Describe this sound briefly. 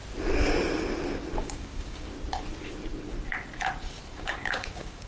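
Close-miked ASMR mouth sounds.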